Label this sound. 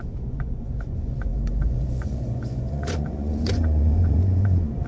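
car indicator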